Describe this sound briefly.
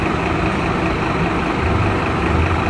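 Road traffic passing several times, each pass rising and fading, over a steady low diesel idle from a Scania P270 fire engine.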